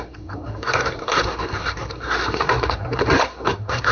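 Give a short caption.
Twist ties being worked off plastic model-kit parts by hand: a run of scratchy rustling with many small sharp clicks.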